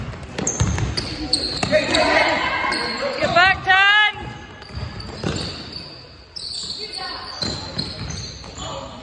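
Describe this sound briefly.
A basketball being dribbled on a wooden sports-hall floor, with players' shoes squeaking and voices calling out, all echoing in a large hall.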